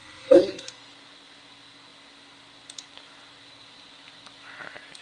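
A short two-note computer chat notification chime, the loudest sound here, about half a second in. A few faint mouse clicks follow later over a steady low hum.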